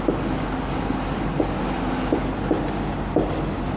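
Marker pen writing on a whiteboard: faint scratching of the tip with a handful of short ticks as the strokes of the letters are drawn.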